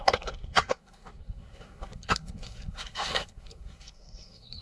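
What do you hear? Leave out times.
Irregular crunching, rustling and snapping of dry sticks and leaves being handled, with a few short falling bird chirps.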